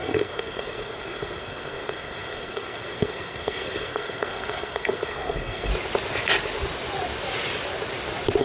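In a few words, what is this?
room tone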